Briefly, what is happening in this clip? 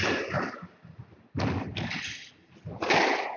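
Squash rally.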